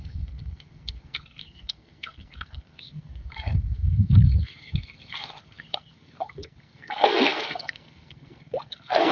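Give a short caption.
Water sloshing, trickling and dripping as a wet cast net is hauled up and gathered out of a shallow river.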